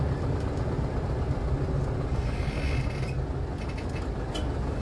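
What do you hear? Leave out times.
Bus engine running as the bus drives along, a steady low rumble heard from inside the cabin.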